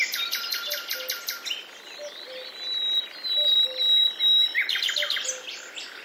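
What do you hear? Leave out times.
Several birds singing and chirping, with rapid trills and quickly repeated notes that overlap and alternate.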